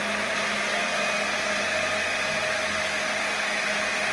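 Electric blender running steadily at full speed, puréeing cooked vegetables into a smooth soup.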